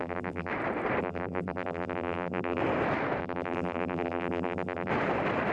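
Wind buffeting the microphone of a bicycle-mounted camera while riding over uneven grass, with small knocks and rattles from the bumps.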